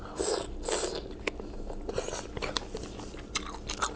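Close-up eating sounds of a person biting and chewing chicken feet: two rasping bursts about a second in, then a run of quick sharp clicks near the end.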